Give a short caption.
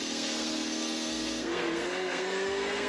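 Procharger-supercharged Corvette C7 V8 accelerating hard, heard from inside the cabin.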